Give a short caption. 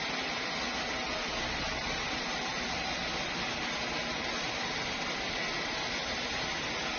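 Vertical band sawmill running steadily: a constant rushing noise with a high, steady whine.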